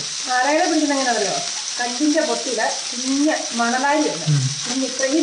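Fish frying in a pan of oil, a steady sizzle under a woman talking in Malayalam.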